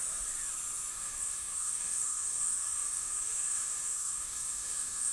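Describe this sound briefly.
Steady, even hiss of running dental equipment, with a faint high whine and low tones underneath.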